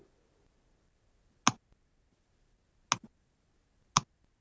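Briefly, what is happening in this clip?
Computer mouse button clicks.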